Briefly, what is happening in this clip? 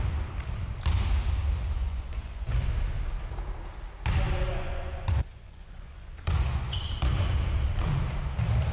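A basketball bouncing on a hardwood gym floor during a half-court game, with irregular thuds and short squeaks of sneakers on the wood.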